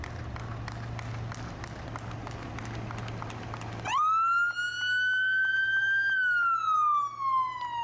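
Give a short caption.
A low vehicle engine rumble.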